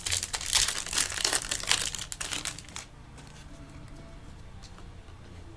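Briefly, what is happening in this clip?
A foil trading-card pack torn open and its wrapper crinkled.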